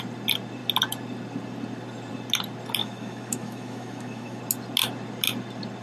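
Computer keyboard keys clicking as code is typed: short, sharp key strokes, a few at a time with pauses between, and a quick run of strokes near the end. A faint steady low hum underneath.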